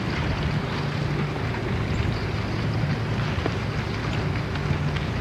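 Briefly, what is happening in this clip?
Amtrak Empire Service train, led by a P32 diesel locomotive, approaching from a distance: a steady low rumble under an even hiss.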